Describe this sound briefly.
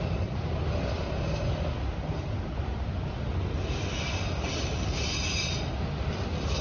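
Empty autorack freight cars rolling past with a steady low rumble of wheels on rail.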